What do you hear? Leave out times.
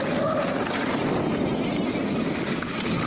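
Mountain bike descending a dirt trail at speed: tyres rolling over dirt, the bike rattling over rough ground, and wind on the microphone.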